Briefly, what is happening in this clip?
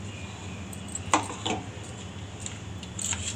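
A few faint clicks and light taps of a spoon against a steel mixing bowl as a spoonful of baking powder is tipped in.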